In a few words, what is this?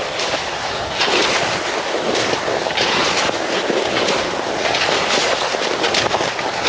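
skis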